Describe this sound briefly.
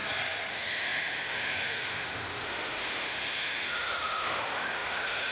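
A steady, loud hissing and rushing noise that does not change.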